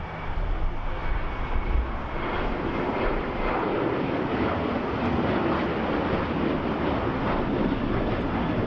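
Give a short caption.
Jet engines of a Boeing 737 airliner at takeoff power as it climbs out after lift-off: a loud, steady roar with a faint high whine at times.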